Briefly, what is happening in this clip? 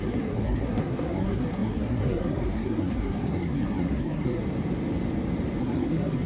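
Jet airliner cabin noise on descent: the engines and rushing air make a steady low rumble, with faint steady tones above it.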